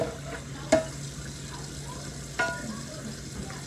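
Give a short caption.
Kitchen tap running steadily into a stainless steel sink.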